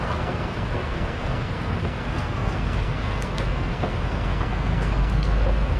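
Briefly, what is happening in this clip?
Steady rain falling on a porch, with single drops tapping now and then.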